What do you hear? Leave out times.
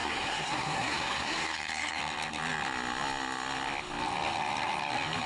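Motocross dirt bike engine heard from on the bike, revving up and down through the gears as it races, with brief drops where the throttle comes off.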